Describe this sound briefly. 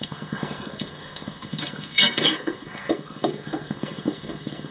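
A metal ladle stirring and knocking against an aluminium pot of seeraga samba biryani, turning the rice to check whether it is cooked.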